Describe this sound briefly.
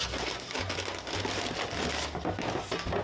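Paper packaging and a wrapped bundle of clothes rustling and crinkling as they are handled and lifted out of a cardboard box.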